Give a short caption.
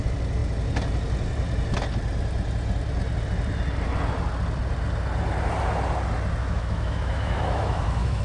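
Harley-Davidson V-twin motorcycle engine running steadily under way, heard from the rider's seat.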